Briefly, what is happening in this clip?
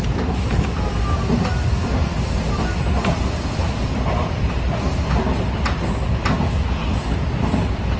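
Odakyu Enoshima Line electric commuter train running, heard from inside the front car: a steady low rumble, with the wheels clicking over rail joints now and then.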